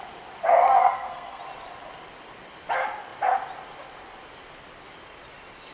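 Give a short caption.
A pack of beagles baying while trailing a rabbit.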